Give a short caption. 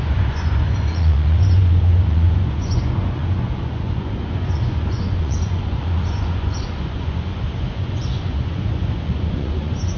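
Steady background hiss over a low hum, with scattered short high-pitched chirps throughout.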